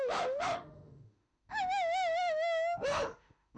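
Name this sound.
dog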